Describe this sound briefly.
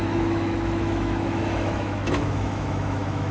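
Yanmar B27 mini excavator's three-cylinder Yanmar 3TNE82A diesel running steadily while the boom, arm and bucket are worked hydraulically. The engine note shifts in pitch and strength as the hydraulics take load, with a few sharp knocks.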